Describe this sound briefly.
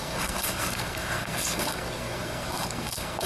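Fillet knife working through a mutton snapper fillet with its scales left on: a few short cutting and scraping sounds.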